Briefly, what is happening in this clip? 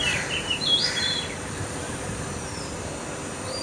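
Birds chirping and calling.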